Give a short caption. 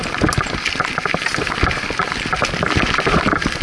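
Scott Aspect 35 mountain bike riding over a dirt singletrack: a steady stream of tyre noise and rapid small rattles and knocks from the bike over the rough ground.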